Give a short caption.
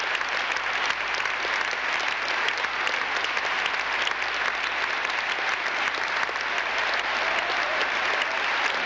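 Audience applauding steadily, a dense mass of clapping.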